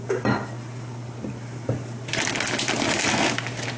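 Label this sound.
frying bacon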